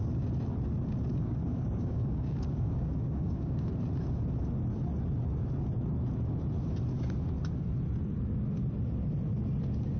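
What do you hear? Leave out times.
Steady low rumble of engine and airflow noise inside the passenger cabin of an Airbus A330 airliner during its climb after takeoff.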